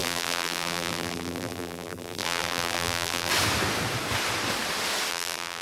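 Ocean waves crashing, two surges of surf: the first already breaking and fading away, the second hitting suddenly about two and a half seconds in and slowly dying down.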